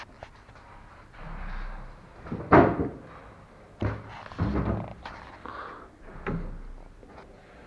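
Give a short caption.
Irregular knocks, thuds and rustles of movement and handling.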